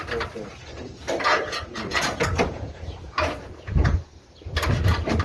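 Ratchet wrench clicking in short bursts of rapid clicks, tightening the belt tensioner on a rice harvester.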